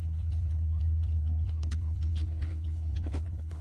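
Engine oil draining from the oil pan into a drain pan, a faint trickle with light patter, under a steady low hum.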